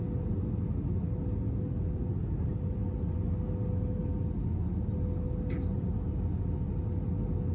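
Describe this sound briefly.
Steady cabin noise inside an Airbus A321 in flight, with the wing's flaps extended: a loud, even rush of engines and airflow with a steady hum.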